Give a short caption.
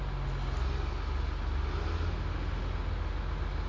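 Diesel engine of a tracked logging machine idling, a steady low drone.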